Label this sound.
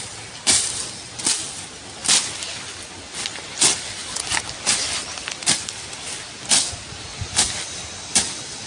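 tool strikes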